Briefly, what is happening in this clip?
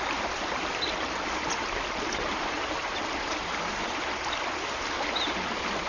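Flowing water rushing steadily over rocks, with a few brief high blips now and then.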